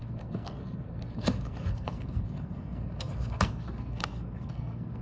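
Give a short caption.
A thin white cardboard product box being opened and its card insert unfolded by hand: scattered crisp clicks and rustles of card.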